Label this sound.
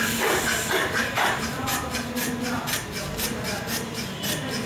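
scissors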